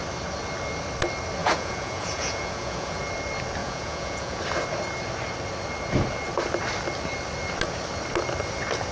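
Handheld camcorder being carried and swung about: a steady hiss with a handful of sharp handling clicks and knocks at uneven intervals, two of them close together near the end.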